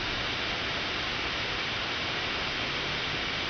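Laptop cooling fan of a 2018 Intel MacBook Pro running at high speed under a full video-export load, a steady, faint whooshing hiss.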